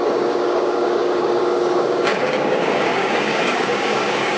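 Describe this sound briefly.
Old geared-head metal lathe running, its headstock gears turning in an oil bath with a steady whine of several tones.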